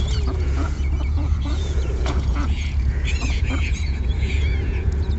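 Birds calling around a pond: ducks and geese give scattered low calls while small birds chirp with quick high notes, over a steady low hum.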